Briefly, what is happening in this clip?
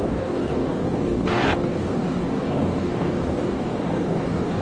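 Zenith CH 750 Cruzer light airplane's engine and propeller droning steadily in the cabin during the climb at about 80% power.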